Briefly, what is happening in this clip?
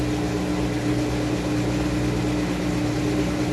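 Top-loading washing machine with a central agitator spinning a load of clothes: a steady motor whir with a constant hum and a faint high whine above it.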